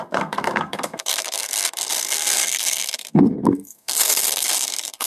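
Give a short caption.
Steel marbles clattering as they are fed into a plywood marble divider and roll down its lanes. There are scattered clicks.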